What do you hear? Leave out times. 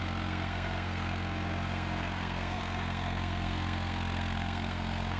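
Swaraj 855 FE tractor's three-cylinder diesel engine running steadily under load, driving a rotavator that churns the soil.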